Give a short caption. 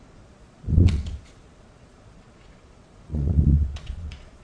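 Typing on a computer keyboard in short bursts of a few keystrokes. Three dull low thumps.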